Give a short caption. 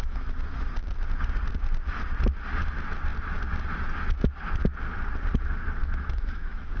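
Wind buffeting the microphone of a handlebar-mounted camera on a mountain bike being ridden fast over dirt and pavement.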